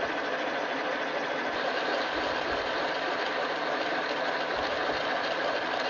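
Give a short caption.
Carlton radial arm drill running at 200 RPM under power down-feed, a 1-inch twist drill cutting through a metal workpiece.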